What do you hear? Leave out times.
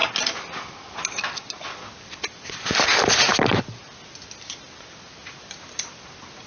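Handling noise as the camera is moved by hand: small clicks and rustles.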